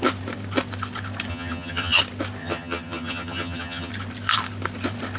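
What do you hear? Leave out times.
Chips being bitten and chewed close to the microphone: irregular crisp crunches.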